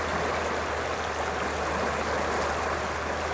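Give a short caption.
Shallow river rushing over a rocky riffle: a steady, even rush of water.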